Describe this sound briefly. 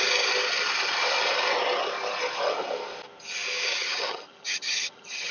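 Turning tool cutting a spinning ash peppermill blank on a wood lathe, shaping the top.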